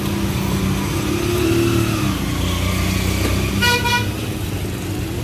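A motor vehicle engine running with a steady low rumble, and one short horn beep about three and a half seconds in.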